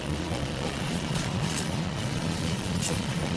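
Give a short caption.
Empty container flat wagons of a freight train rolling past: a steady low rumble of wheels on rail with frequent sharp clicks and clanks as the wheels cross rail joints and the unladen wagons rattle.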